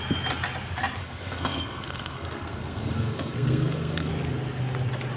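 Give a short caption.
Handling noise on a new Epson L3210 ink-tank printer: sharp plastic clicks and knocks as its lid and parts are moved and the blue packing tape is peeled off.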